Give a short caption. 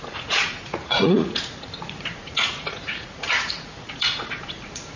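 Close-up mouth sounds of eating by hand: a run of short, wet clicks and smacks from chewing and sucking stew off the fingers.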